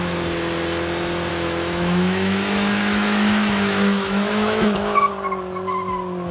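Nissan D21 Hardbody pickup doing a burnout: the engine is held at high revs while the rear tyres spin and screech on the pavement. A higher-pitched tyre squeal comes in over the last couple of seconds, and the revs drop right at the end.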